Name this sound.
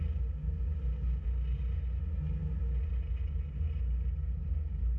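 boat engine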